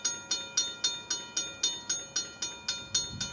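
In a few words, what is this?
crossing bell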